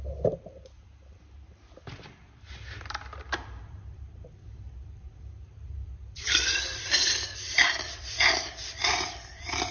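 Hot copper pipe quenched in a bucket of water to anneal (soften) it, hissing and crackling from about six and a half seconds in. Before that come a few light knocks and clinks as the pipe is handled.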